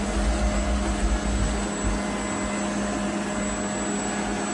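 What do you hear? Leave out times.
Laresar Evol3 robot vacuum running on a hardwood floor.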